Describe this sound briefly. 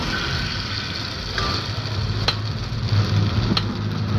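Batter sizzling in the cells of a hot cast-iron takoyaki pan, a steady frying hiss, with a couple of sharp clicks.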